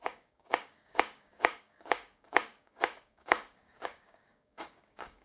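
A kitchen knife chopping shallots finely on a plastic chopping board: a steady knock of the blade on the board about twice a second, turning fainter and less even near the end.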